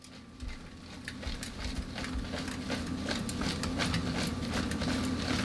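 Seasoned raw potato fries tossed in a plastic colander, with a rapid, irregular patter of small clicks and rattles. Under it runs a steady low machine hum that slowly gets louder.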